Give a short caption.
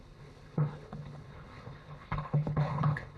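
A wooden paddle stirring rice into hot water in a plastic barrel: irregular sloshing and splashing with scattered knocks, over a low hum that comes and goes.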